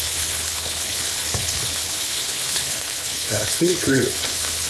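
Ground beef frying in a hot skillet with a steady sizzle. A low knock comes about one and a half seconds in.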